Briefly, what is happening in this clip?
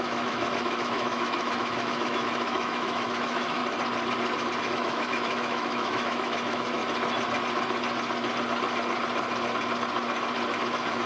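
Metal lathe running steadily with a constant motor hum, its chuck spinning a brass bar while a twist drill in the tailstock drills a hole into it.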